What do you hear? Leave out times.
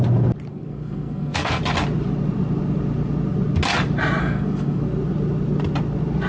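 A Cuisinart air fryer toaster oven being handled.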